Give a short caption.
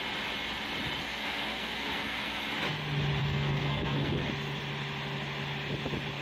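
Diesel engine of a hook lift truck running steadily while the hydraulic hook arm is lowered.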